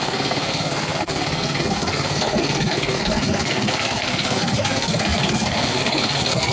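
Junk engine running steadily, driving the HVAC blower of a plywood and air-mattress DIY hovercraft.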